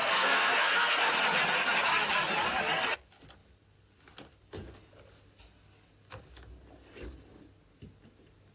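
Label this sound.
handling noise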